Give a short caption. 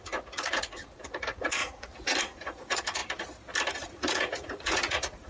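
Bursts of quick metallic clicking from a ratchet spanner driving bolts into the metal frame of a tractor seat, with knocks and rattles of the steel parts being handled between runs.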